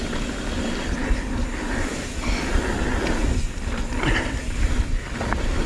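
Mountain bike riding fast down a dirt trail: a steady low rumble and noisy rush from the ride, with a few sharp knocks of the bike over the trail.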